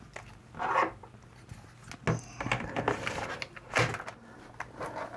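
Battery pack of a Dell Inspiron 2200 laptop being slid into its bay and snapped home. The plastic scrapes and knocks come with a few clicks, the sharpest about four seconds in.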